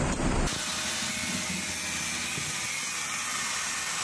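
Electric angle grinder running with its disc grinding a small metal part, throwing sparks: a steady, high grinding noise that begins suddenly about half a second in.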